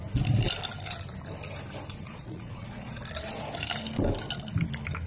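Wet clicks and squelches of a sauce-coated whole buttered shrimp being handled and pulled apart by hand for eating, with one sharp crack a little after four seconds.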